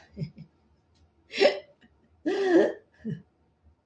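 A woman's voice in four short, separate bursts, such as small chuckles or half-spoken sounds. The longest comes a little after the middle, with quiet gaps between them.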